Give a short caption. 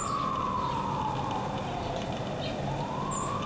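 An emergency-vehicle siren wailing.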